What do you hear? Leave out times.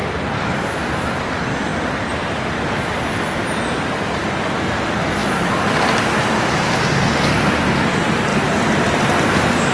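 Steady rushing noise of a railway station's surroundings.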